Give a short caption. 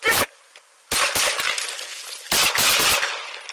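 Gunfire in an exchange between a police officer's pistol and a suspect's rifle, heard close up on a body-worn camera.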